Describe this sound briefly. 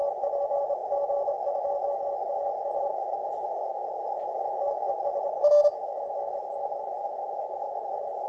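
FlexRadio FLEX-1500 shortwave receiver on the 20-metre CW band giving a steady hiss of band noise through a narrow CW filter, the urban interference picked up by a vertical antenna in a city centre.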